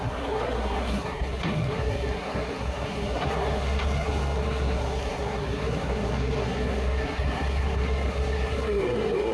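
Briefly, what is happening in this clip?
New Holland LS170 skid steer loader's turbo diesel engine running as the machine drives and raises its loader arms.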